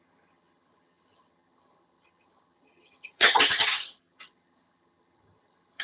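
A short clatter of small hard objects knocked and set down on a tabletop about halfway through, and a brief second knock near the end, over faint chirping that repeats about twice a second.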